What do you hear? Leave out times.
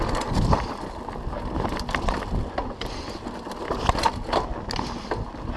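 Mountain bike riding along dirt singletrack: wind buffeting the microphone over a low rumble of tyres on dirt, with many small clicks and rattles from the bike.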